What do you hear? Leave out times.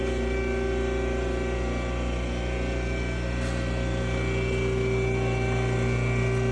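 Steady electrical hum with a high held tone over it from a powered-up Haas ST-20 CNC lathe standing idle.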